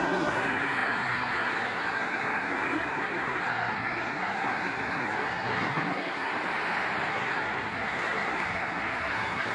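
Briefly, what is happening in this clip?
Steady highway traffic: a continuous wash of cars and trucks passing on a multi-lane road.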